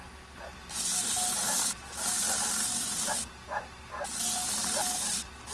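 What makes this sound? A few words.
wood lathe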